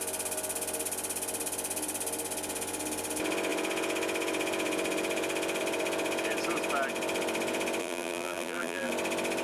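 Hydraulic press pump running steadily as the ram squeezes a wet sponge, a hum of several steady tones. It has a fast pulsing to it for the first few seconds, then changes tone about three and a half seconds in.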